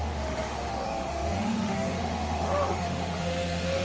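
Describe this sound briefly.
Engine of a lifted off-road vehicle rock crawling.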